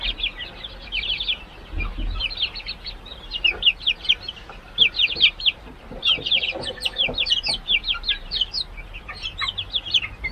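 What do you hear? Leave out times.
A flock of month-old mixed-breed chicks peeping: short, high-pitched calls come in quick runs, some thick clusters and some sparse, all through.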